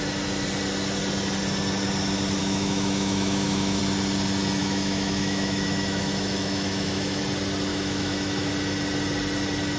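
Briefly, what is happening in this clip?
CNC router at work engraving MDF: a steady machine drone from the HSD electro spindle and the Becker VTLF 250 dry rotary-vane vacuum pump holding the sheet down, with a hiss of cutting.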